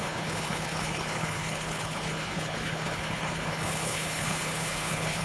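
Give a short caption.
Tow truck engine running steadily while its winch pulls a tipped-over enclosed cargo trailer upright.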